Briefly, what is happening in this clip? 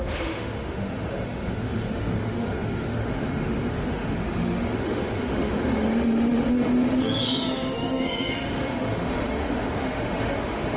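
Mexico City Metro train pulling into the station and slowing toward a stop, with a steady rumble and a faint whine.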